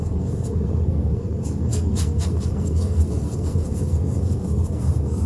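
Paintbrush stroking and dabbing acrylic paint onto a canvas: a run of quick scratchy strokes from about one and a half seconds in until near the end, over a steady low hum.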